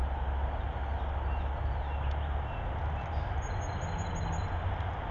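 Steady outdoor background noise with a low rumble, and faint high bird chirps, including a thin high trill about three and a half seconds in.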